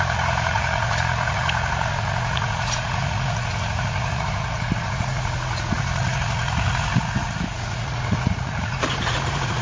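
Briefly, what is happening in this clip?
Ford 6610 farm tractor's diesel engine running steadily as it pulls a disc plough through the soil.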